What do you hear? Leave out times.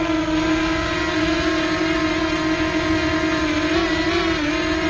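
Potensic Atom SE quadcopter hovering close by.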